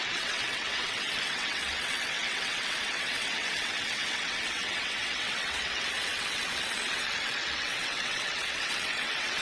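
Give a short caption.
Band sawmill running, its blade cutting lengthwise through a waru gombong log: a steady, even rushing hiss.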